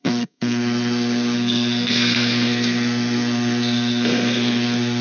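Steady electrical mains hum with a buzzy stack of overtones. It cuts in abruptly after a moment of silence and drops out for an instant just after.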